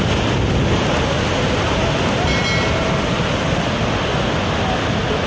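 Waterfall in flood, muddy floodwater pouring over a rock ledge and churning below: a steady, dense rushing of water that does not let up.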